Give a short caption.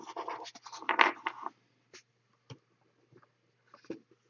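A trading-card pack's foil wrapper being torn open and crinkled.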